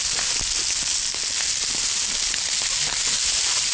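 Pieces of liver frying in a pan over an open campfire: a steady sizzling hiss with scattered pops and spits.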